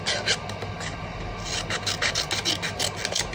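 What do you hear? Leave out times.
Scissors snipping a fringe of strips into a piece of white card.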